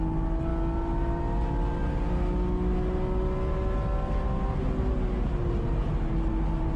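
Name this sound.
race car engine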